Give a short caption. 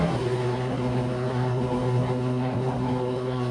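Tractor and pull-type forage harvester running steadily while chopping standing corn into a forage wagon, a constant droning hum.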